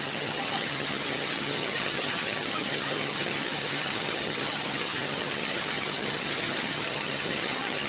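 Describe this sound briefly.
A stream rushing loudly and steadily.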